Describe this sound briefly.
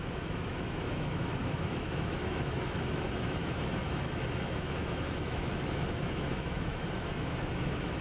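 Gale-force blizzard wind buffeting the microphone over the steady low rumble of a vehicle driving on the highway.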